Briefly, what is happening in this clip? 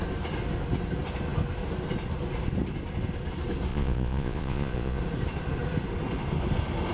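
Double-stack intermodal freight cars rolling past: loud, steady noise of steel wheels on rail, with a constant clickety-clack of wheels striking rail joints.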